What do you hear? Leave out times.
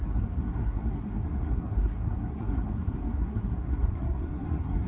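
Inside the cabin of a Boeing 737-900ER taxiing: a steady low rumble from its CFM56-7B engines at taxi power and the wheels rolling over the taxiway, with a faint steady whine above it.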